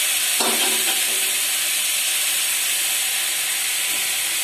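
Onion, garlic and tomato masala frying in hot oil in a kadhai: a steady sizzling hiss as the tomatoes cook down.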